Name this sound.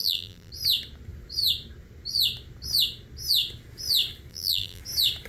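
chick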